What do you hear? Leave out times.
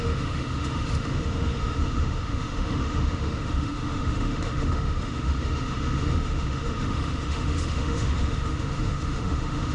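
Motorcycle engine running at fairly steady revs while under way, its tone holding level throughout, over a heavy, uneven low rumble.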